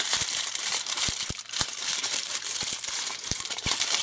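Aluminium foil crinkling and crackling in a steady run of sharp crackles as it is wrapped and pressed by hand around a table-tennis ball.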